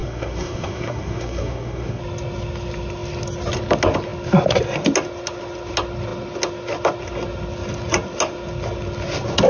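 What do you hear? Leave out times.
Small clicks, scrapes and rustles of gloved hands fitting a plastic clip and thermistor onto a copper pipe inside a heat pump water heater.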